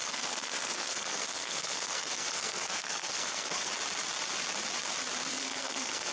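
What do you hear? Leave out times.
Steady rain falling and splashing on wet, puddled ground.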